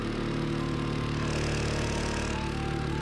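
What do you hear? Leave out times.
Small 2-horsepower water-jet outboard motor (EXECT Poseidon ZXV4000) running steadily as it drives the boat along, its jet spraying out of a nozzle set above the water.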